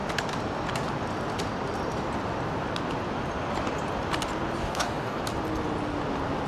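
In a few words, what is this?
rifle drill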